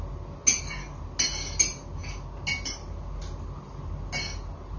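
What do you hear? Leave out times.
Chopsticks and eating utensils clinking against bowls and plates during a meal of noodles: about a dozen irregular sharp taps.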